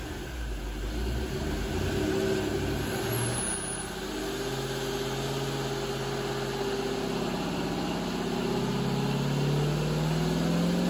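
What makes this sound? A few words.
boat engine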